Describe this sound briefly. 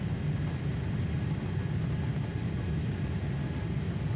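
Cabin noise of a Boeing 787 Dreamliner with Rolls-Royce Trent 1000 engines, heard from a window seat over the wing: a steady low roar on final approach.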